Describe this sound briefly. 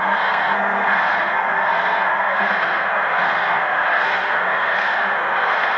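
Stadium crowd cheering loudly and steadily for a touchdown pass, heard over a radio broadcast.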